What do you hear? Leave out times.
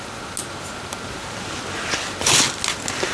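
Small rocks dropped by hand onto glue-coated model bases: a few faint, light ticks and rustles.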